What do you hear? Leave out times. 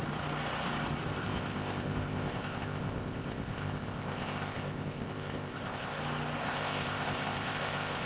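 An engine running steadily at a constant speed, a low even hum throughout.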